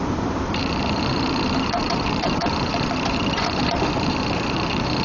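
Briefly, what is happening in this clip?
Hamster licking at the metal sipper tube of a water bottle.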